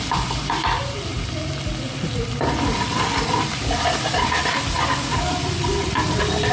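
Chopped ginger and cumin seeds sizzling in hot mustard oil in a kadhai, stirred with a spatula, with a few sharp taps and scrapes of the spatula against the pan.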